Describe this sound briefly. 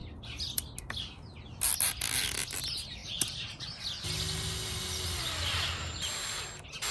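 Cordless drill/driver with a hex bit running in short bursts of varying length, driving screws, with clicks and rattles of metal parts being fitted between bursts.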